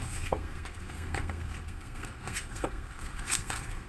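Tarot cards being gathered up off a cloth-covered table: faint, scattered clicks and rustles of card against card, about five light clicks spread across the few seconds.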